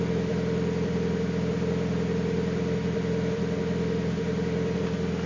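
Turbocharged 2000 Honda Civic EX four-cylinder engine idling steadily, heard from inside the car. The engine is running very rich.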